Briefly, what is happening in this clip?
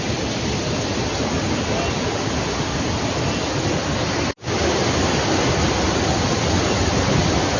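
Steady rush of a waterfall in full spate.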